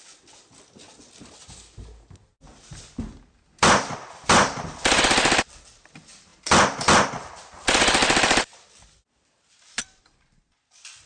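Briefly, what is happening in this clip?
Gunfire.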